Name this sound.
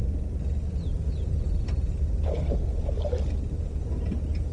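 fish splash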